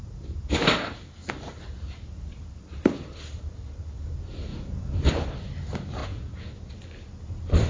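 Handling noises from a foot and ankle mobilization on a treatment table: a few soft thuds and knocks, with one short sharp click about two and a half seconds in.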